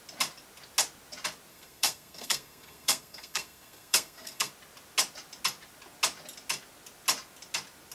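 3D-printed plastic pendulum clock escapements ticking: sharp clicks in an uneven tick-tock, pairs about half a second apart repeating roughly once a second, with fainter clicks in between.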